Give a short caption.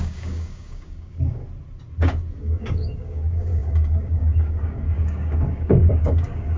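MidWestern traction lift car in motion: a steady low hum with a few scattered clicks and knocks.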